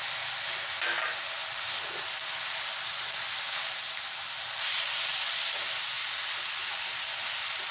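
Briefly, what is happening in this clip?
Fenugreek leaves, soaked moong dal and chopped tomato sizzling in oil in a kadhai while a slotted spatula stirs them, with steady frying hiss and short scrapes and knocks of the spatula against the pan.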